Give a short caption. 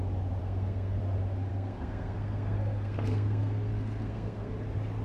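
Steady low mechanical hum from a pond aerator motor.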